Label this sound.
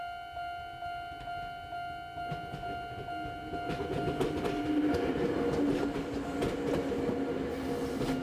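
level crossing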